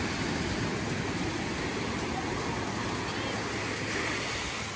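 Ocean surf breaking and washing up a sandy beach: a steady rush of waves, with a heavy low rumble.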